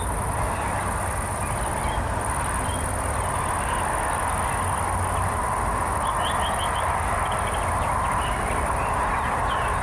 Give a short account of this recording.
Summer evening in a park. Joggers and roller skaters, crickets and birds, cars in the background. Zoom H2n, 2CH, handheld.